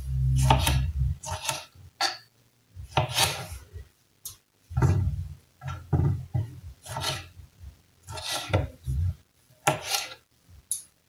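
Kitchen knife slicing ripe tomatoes into wedges on a wooden cutting board: faint, irregular cuts and taps of the blade on the board, about one a second.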